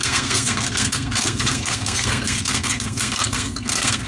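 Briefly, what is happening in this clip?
Scissors snipping along a spiral through a sheet of aluminum foil, the foil crinkling as it is turned.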